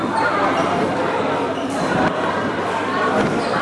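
Players' voices and calls echoing in a sports hall, with dodgeballs thudding and bouncing on the wooden court floor.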